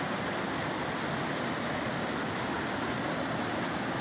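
Flood-swollen, muddy river rushing over rocks in rapids: a steady, loud rush of water with no let-up.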